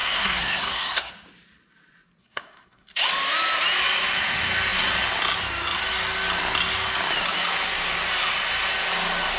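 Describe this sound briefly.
Cordless drill spinning a wire brush on a long rod inside a Dana 44 rear axle tube.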